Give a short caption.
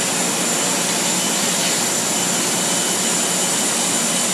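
TEAM TD560-7 seven-block wire drawing machine running: a loud, steady mechanical noise of its spinning capstan blocks and drive motors, with a thin steady high whine.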